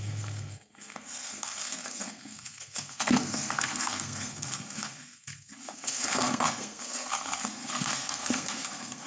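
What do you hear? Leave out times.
Dry, gritty dirt crumbled, sifted and rubbed by hand in a bowl: irregular crunching and grainy hissing rustles, with a few short breaks.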